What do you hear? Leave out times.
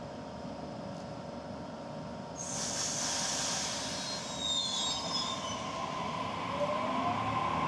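Sydney Trains double-deck electric train standing with a steady hum.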